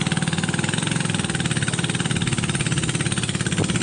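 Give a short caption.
Small petrol long-tail boat engine running steadily as the boat moves under way, with spray from the propeller wash.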